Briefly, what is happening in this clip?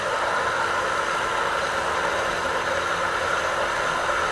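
AquaPro 1/2 HP convertible jet pump running steadily, building water pressure in its tank.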